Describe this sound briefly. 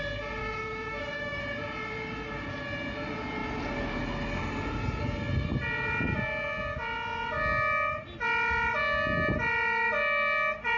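Fire engines on an emergency run sounding the German two-tone siren (Martinshorn), stepping steadily back and forth between two pitches over diesel engine and tyre noise.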